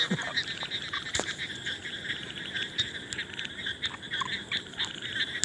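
A steady background chorus of rapid, pulsing animal calls, with a single sharp click about one and a half seconds in.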